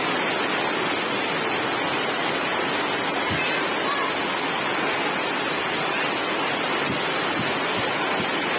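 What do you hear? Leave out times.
Heavy tropical rain falling steadily, a constant hiss of rain on grass, leaves and puddled ground, with a few soft dull taps now and then.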